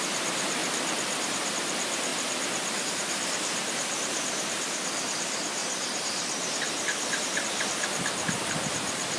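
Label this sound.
wind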